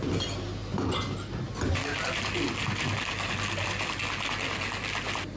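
Steel cocktail shaker shaken hard with ice: a fast, even rattle lasting about three and a half seconds that stops abruptly. A couple of sharp clinks come just before the rattle starts.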